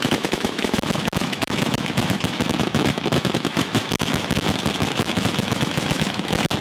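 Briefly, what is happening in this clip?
Batteria alla bolognese.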